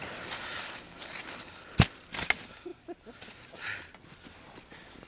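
Skis hissing through deep powder snow, with two sharp knocks close together about one and a half seconds in and a short laugh after them.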